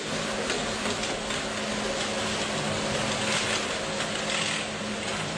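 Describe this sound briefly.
BVM Compacta packaging machine running.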